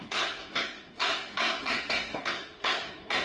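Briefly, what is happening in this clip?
Kitchen knife chopping almonds by hand.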